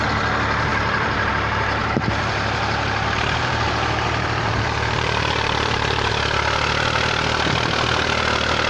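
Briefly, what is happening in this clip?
IMT 539 tractor's three-cylinder diesel engine running steadily.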